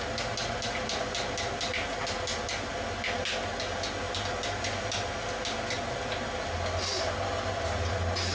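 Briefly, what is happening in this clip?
Game controller buttons clicking in quick, irregular runs, over a steady faint hum.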